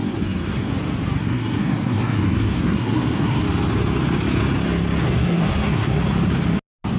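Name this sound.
vehicle engine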